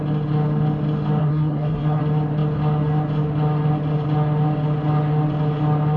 mountain top tower guide wires
São Pedro do Sul, Portugal, 27 June 2008